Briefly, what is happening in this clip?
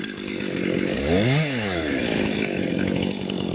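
Chainsaw running under load through wood at a steady, lowered pitch.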